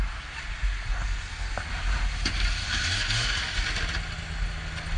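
Car engine running low and steady, heard through an onboard camera. A band of hiss rises over it from about two and a half to nearly four seconds in.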